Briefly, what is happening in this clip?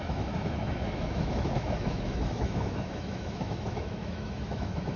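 Union Pacific freight train rolling past, a steady heavy rumble of cars on the rails.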